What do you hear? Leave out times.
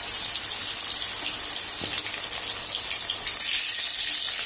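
Elephant foot yam slices frying in hot oil in a stainless steel kadai.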